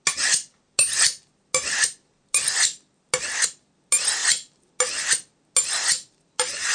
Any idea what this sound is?
Sound effects > Objects / House appliances
Sharpening a knife with a musat. Recorded in a real kitchen on Tascam Portacapture X8. Please write in the comments where you plan to use this sound. I think this sample deserves five stars in the rating ;-)